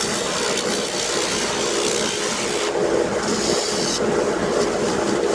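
Wood lathe running with a steady hum while a turning tool cuts the spinning spalted oak bowl, giving a shaving hiss. The hiss drops out about two and a half seconds in, comes back briefly, then eases off.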